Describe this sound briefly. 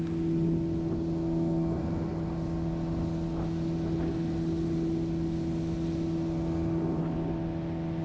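Boat motor running steadily with a few light clicks.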